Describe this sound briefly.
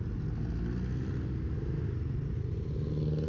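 Road traffic heard from a moving bicycle: engines of passing cars, jeepneys and motorcycles over a steady low rumble of wind on the microphone and tyres on the road.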